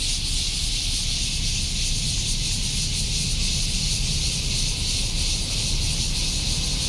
荷顯宮, Taoyuan Dist. - In the square of the temple
In the square of the temple, traffic sound, birds sound, Cicada cry